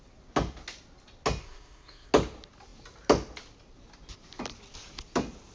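Hand chopping into a tree branch: a steady run of sharp knocks of a blade biting wood, about one a second, six in all, the two in the middle the loudest.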